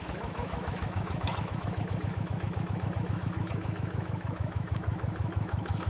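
Two-wheel hand tractor's single-cylinder diesel engine running steadily with an even, rapid chug.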